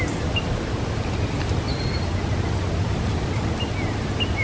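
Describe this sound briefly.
Wild birds calling in woodland: scattered short down-slurred chirps and brief high whistles.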